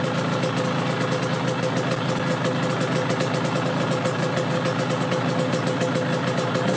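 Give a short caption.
A 125 cc two-stroke dirt bike engine, freshly fitted with a new cylinder head, CDI and reed-valve block, running steadily as it warms up after starting.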